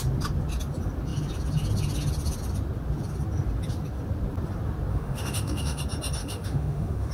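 A small metal hand tool scraping the rough edges of a plaster of Paris casting: a few light clicks at the start, then short spells of fine scratching, over a faint low hum.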